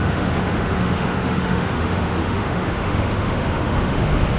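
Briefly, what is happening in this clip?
Boat engines running with a steady low hum over wind and water noise.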